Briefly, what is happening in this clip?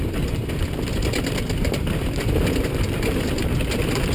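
Honda CRF450R's single-cylinder four-stroke engine running at low revs on a rough trail, heavily mixed with wind buffeting on the camera microphone.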